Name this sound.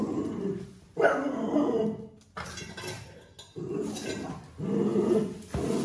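dog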